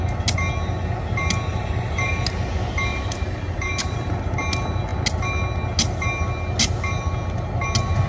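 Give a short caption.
A diesel switcher locomotive, the railroad's EMD SW1200, rumbles.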